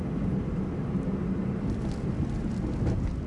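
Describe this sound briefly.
Car driving at a steady speed: a steady low rumble of tyre and engine noise.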